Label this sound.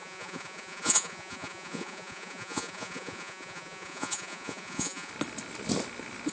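trap chain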